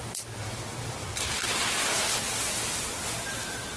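A sharp click, then a soft whooshing hiss as a spiral of nitrocellulose (nitrated cotton string) flashes into flame, swelling briefly and fading out over about two seconds.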